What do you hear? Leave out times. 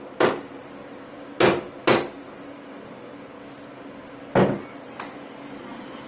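Eight sharp wooden knocks, mostly in quick pairs, as a square wood blank is struck to seat it between the centres of a wood lathe.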